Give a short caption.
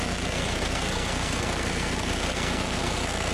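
MEP-802A military diesel generator running steadily under a heavy electrical load, a little over 100%, from plugged-in heaters and hair dryers.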